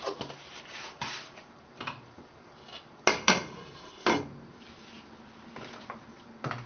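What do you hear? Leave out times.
Glass pot lid knocking and clinking against the rim of a stainless steel cooking pot as it is lifted off and set back on: a handful of sharp knocks.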